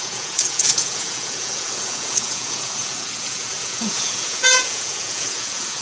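A single short car horn beep about three-quarters of the way through, over a steady outdoor background hiss, with a few light clicks early on.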